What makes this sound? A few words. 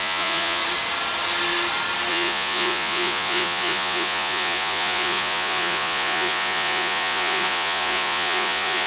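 power tool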